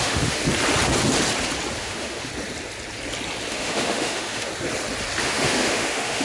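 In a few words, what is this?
waves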